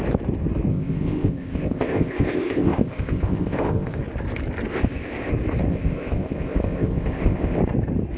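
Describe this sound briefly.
Wind buffeting the microphone over the rumble and rattle of a mountain bike riding fast down a bumpy dirt trail.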